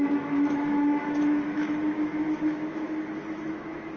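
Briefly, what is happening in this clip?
Typing on a mechanical keyboard.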